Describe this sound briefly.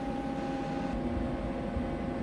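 Steady machine-shop hum with a few steady tones in it, from the stopped lathe and shop equipment.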